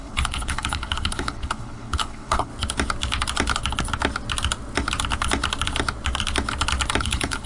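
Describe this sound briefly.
Fast, continuous typing on a 60% custom mechanical keyboard with lubed Gateron Yellow linear switches and PBT keycaps, on an aluminium plate in a clear plastic case: a rapid, uneven stream of key clacks.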